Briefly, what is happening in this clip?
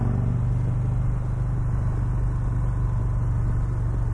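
Touring motorcycle engine running steadily under way, heard from the rider's seat.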